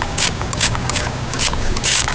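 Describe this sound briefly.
Serrated steel slicer shaving the firm white flesh of a palm fruit.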